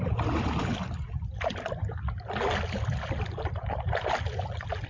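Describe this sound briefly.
Wooden paddle strokes in the water beside a dugout canoe: water splashing and sloshing.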